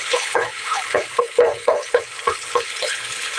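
Chopped onion and garlic sizzling in hot oil in a nonstick pan as a spatula stirs them, with repeated scrapes and taps of the spatula against the pan, about three a second.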